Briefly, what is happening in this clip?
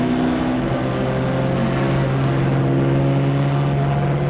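Vintage MG race car's four-cylinder engine heard from on board at racing speed. It is held at high revs and slowly climbs for most of the stretch.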